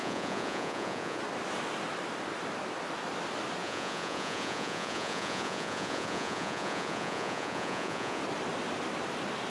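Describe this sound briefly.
Small surf breaking and washing up a sandy beach.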